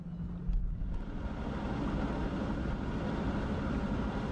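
Steady rumble and rushing noise of a sailing yacht under way, starting about a second in after a quieter low hum.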